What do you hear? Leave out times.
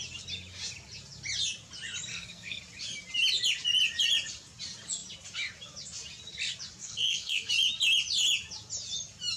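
Black-and-crimson oriole (kepodang dada merah) calling: a busy, almost unbroken run of short harsh squawks and chirps, with a few short whistled notes mixed in.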